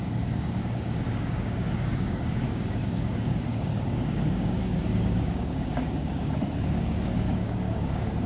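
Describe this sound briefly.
Diesel engine of a Terex TLB 740S backhoe loader running steadily, a constant low drone.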